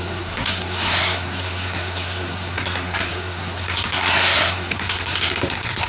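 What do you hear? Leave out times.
Computer keyboard and mouse clicks at a desk: a couple of single clicks early.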